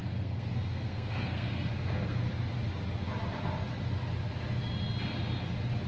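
Steady low rumble of heavy diesel machinery and traffic, with a few short rushes of noise and a brief high beep about five seconds in.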